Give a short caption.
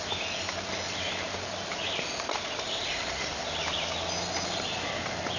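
Footsteps walking on a dirt woodland trail.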